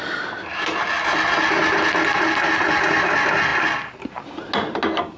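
Drill chuck being turned in the hands, giving a fast, even mechanical whirr as its jaws wind. This stops about three and a half seconds in, and a few light metal knocks follow as the chuck is offered up to the milling machine spindle.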